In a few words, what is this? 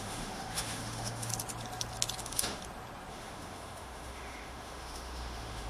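squirrel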